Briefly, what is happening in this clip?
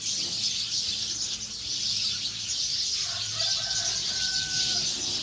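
A large flock of small birds chattering and squealing together, a dense, steady, high-pitched chorus.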